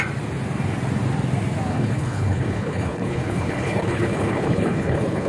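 Steady street traffic noise with a low engine hum. Two short high chirps stand out, one just after the start and one near the end.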